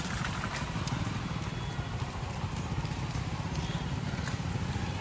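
Street traffic noise: a steady low rumble of motorcycle and other vehicle engines.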